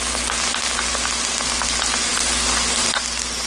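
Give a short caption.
A hot wok of garlic scapes and seasoning crackling and sizzling softly with the burner off, the heat left in the pan still frying the oil. Scattered small pops run throughout.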